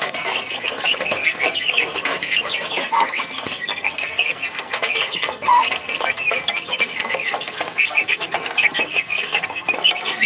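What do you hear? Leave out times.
A flock of young chickens peeping as they feed: a dense, busy run of short high cheeps.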